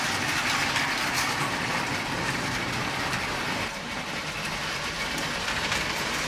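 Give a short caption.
About 100-year-old Lionel prewar toy trains, a #33 Standard Gauge and a #150 O-gauge engine, running around tinplate track: steady running noise of their electric motors and metal wheels on the rails.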